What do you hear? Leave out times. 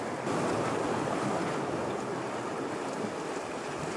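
Sea waves washing against shoreline rocks, with some wind on the microphone.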